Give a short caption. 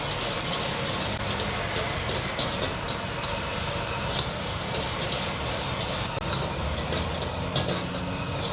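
Gas wok burner running steadily under a wok while a metal ladle scrapes and clanks against the pan as rice is stir-fried.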